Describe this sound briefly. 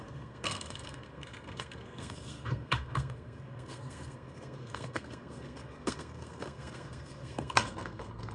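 Unpacking a toy remote-control car: cardboard and plastic packaging rustling and crinkling, with scattered sharp clicks and knocks of hard plastic toy cars and remotes being handled and set down.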